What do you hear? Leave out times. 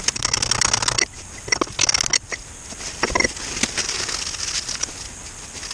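Metal hand tools clinking and clicking as they are sorted and picked up.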